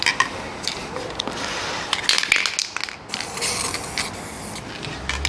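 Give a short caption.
Aerosol can of copper grease spraying in several short hisses as it is applied to a flange's seating surface.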